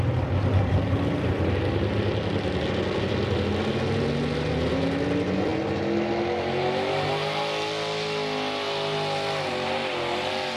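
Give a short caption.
Modified 4x4 pulling truck's engine at full power pulling the sled.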